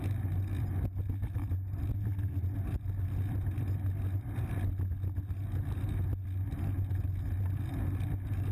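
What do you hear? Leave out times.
Loud, steady low rumble of a bicycle on the move, as picked up by a GoPro Hero 2 mounted under the bike's seat: wind buffeting the camera and ride vibration from the paved path.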